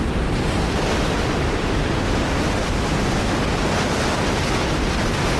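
Steady roar of the Yarlung Tsangpo's big whitewater rapids: heavy churning water running unbroken throughout.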